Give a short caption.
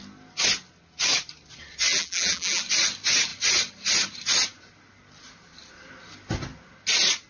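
Spray paint hissing out in many short bursts, quick runs of passes broken by brief pauses.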